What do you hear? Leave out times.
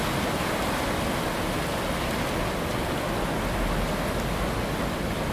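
Ocean surf.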